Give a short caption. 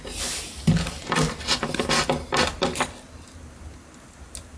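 Flat-pack kitchen cabinet being assembled by hand: laminated panels knocked and set down, metal fittings rattling, and a screwdriver turning connector bolts into the panels. Irregular clicks and knocks.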